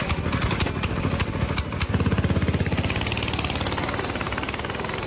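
Predator 224 single-cylinder four-stroke go-kart engine, firing in uneven beats at first, then running in rapid even beats and revving up about two seconds in as the kart pulls away. The sound fades slowly as the kart moves off.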